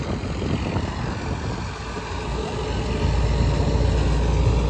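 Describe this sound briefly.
Tractor-driven wheat thresher running steadily, its tractor engine droning low.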